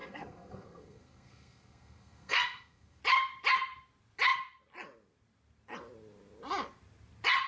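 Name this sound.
dog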